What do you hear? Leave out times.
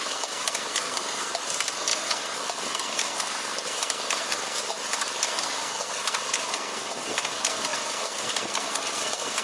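Tobacco transplanter working: its cup-feed planting mechanism clatters in a dense, steady rattle over the drone of its engine.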